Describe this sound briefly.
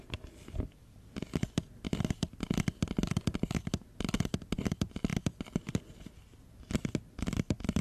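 Close-miked ASMR trigger sounds: rapid clusters of clicks and crackles with low muffled thumps, coming in bursts separated by quieter pauses.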